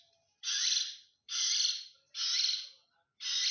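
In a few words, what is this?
hill myna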